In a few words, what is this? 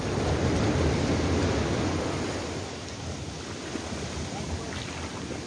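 surf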